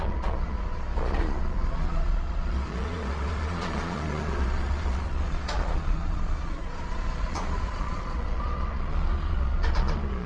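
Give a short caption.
CAT 938G wheel loader's diesel engine running under changing load as it carries a snow plow hung by chains from its bucket.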